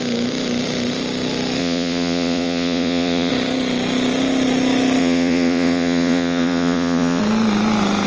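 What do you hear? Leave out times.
Pro street diesel pickup pulling a sled under full throttle: the diesel engine runs hard at steady high revs.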